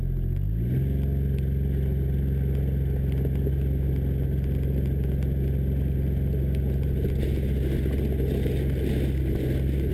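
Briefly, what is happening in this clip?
John Deere Gator 855D's three-cylinder diesel engine running steadily as the vehicle drives.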